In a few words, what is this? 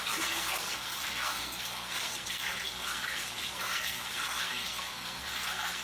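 water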